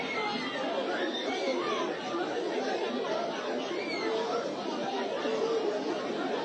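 Many voices talking at once: crowd chatter, continuous and unbroken.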